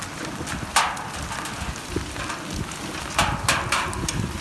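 Heavy rain and hailstones pelting down: a steady rush of rain with irregular sharp hits of hail striking.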